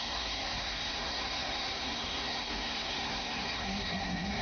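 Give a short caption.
Electric machine polisher running steadily as its foam pad buffs a car's painted door panel, a continuous motor whine whose pitch wavers as it is worked.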